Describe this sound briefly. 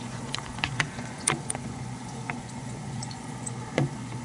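Carbonated water with table salt in it, fizzing faintly in a glass: scattered tiny bubble pops over a low steady hum.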